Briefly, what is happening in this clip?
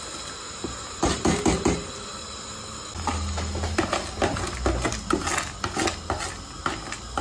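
Water boiling in a large steel pot as soaked rice is tipped in from a plastic tub.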